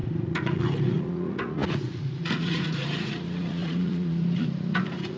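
A metal ladle stirs and scrapes chicken and masala frying in a large aluminium cooking pot, with a few sharp scrapes against the pot. Under it runs a steady low engine drone, which fades near the end.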